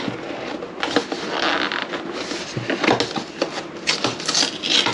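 A small packaging box being handled and pried open by hand: scattered clicks and taps of the box and its lid, with a short stretch of rustling a second or two in.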